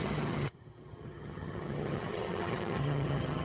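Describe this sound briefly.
Motor scooter engine running and road noise as it is ridden, heard from the rider's seat.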